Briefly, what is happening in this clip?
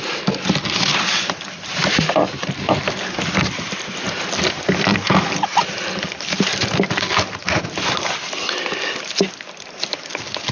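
Hands tying up a live mud crab: an irregular run of sharp clicks, knocks and rustles as the shell and claws are handled and the twine is wrapped and pulled tight.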